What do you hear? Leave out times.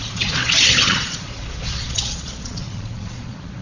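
Bathroom sink tap running as a small towel is wetted under it, with a few splashes.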